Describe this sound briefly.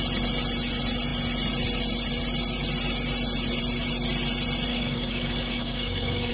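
High-speed CNC spindle whining steadily as a micro drill bit drills a row of tiny holes into a copper penny.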